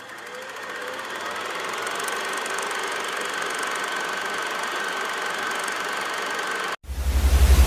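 A steady mechanical running sound with a fine rapid clatter fades in and holds, then cuts off suddenly a little after six and a half seconds in to loud TV static hiss with a pulsing low buzz.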